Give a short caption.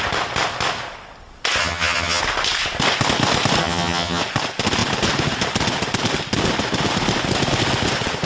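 Intense automatic small-arms gunfire in a firefight.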